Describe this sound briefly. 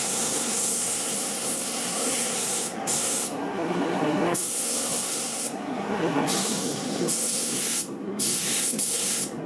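Paint spray gun spraying a sealing coat.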